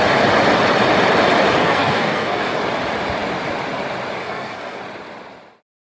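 Steady rushing noise that begins to fade about one and a half seconds in and dies away to silence near the end.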